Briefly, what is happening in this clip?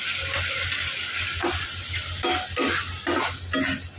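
Spice paste sizzling in oil in a kadhai just after a splash of water.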